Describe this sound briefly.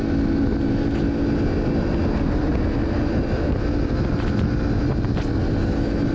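Snowmobile engine running.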